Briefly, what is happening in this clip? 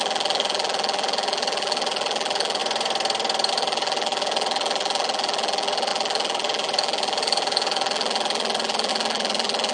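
An 8mm film projector running: its motor and mechanism give a steady, unchanging whir.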